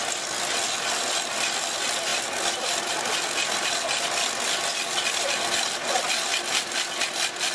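Chain hoist being hauled to lift a pump, its chain rattling and clicking in quick irregular ticks over a steady noisy background; the ticking is busiest near the end.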